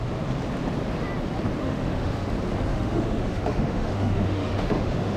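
Quad Mercury 350 outboard motors of a large center-console boat running steadily at speed through choppy water, with splashing spray and wind buffeting the microphone.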